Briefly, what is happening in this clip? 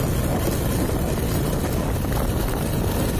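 SYM Bonus underbone motorcycle's small single-cylinder engine running steadily under way, mixed with loud steady road and wind noise on the microphone.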